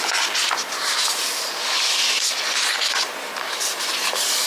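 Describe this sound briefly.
Pages of a paper planner being handled: uneven paper rustles and rubs as pages are turned and the open spread is smoothed flat by hand, in several short clusters.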